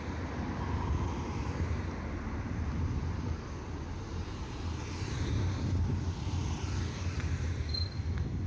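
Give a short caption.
Road traffic noise on a city street.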